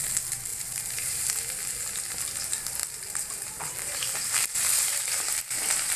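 Ginger and garlic paste sizzling in hot mustard oil in a steel kadhai, the sizzle jumping up as the paste hits the oil at the start. A steel spoon stirs it, scraping and clicking against the pan.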